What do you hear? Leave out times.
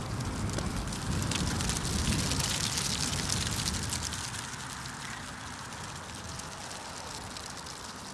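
Outdoor wind rumbling on the camera's microphone.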